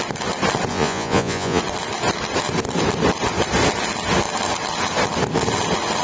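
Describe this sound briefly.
Many fireworks and firecrackers going off at once across a city: a continuous, dense crackling din, with sharper single bangs standing out now and then.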